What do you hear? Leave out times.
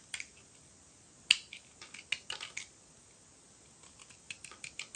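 Utility-knife blade shaving a bar of dry soap into curls and flakes: short, crisp, dry crackles and scrapes in irregular runs, a few of them much louder than the rest.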